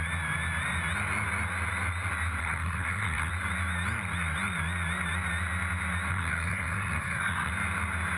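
Multirotor drone's electric motors and propellers running close to the onboard camera: a steady loud hum with a high whine that wavers up and down in pitch as the motors change speed.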